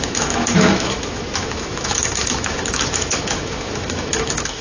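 Typing on a computer keyboard: quick, irregular key clicks, with one louder knock about a second in.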